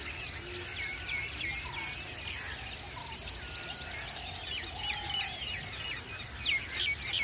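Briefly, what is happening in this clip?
Several birds calling and chirping over a steady high insect drone.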